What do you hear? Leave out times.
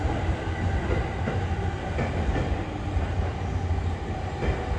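Orange-and-green-striped JR electric commuter train pulling in alongside the platform: a steady rumble of the cars running past.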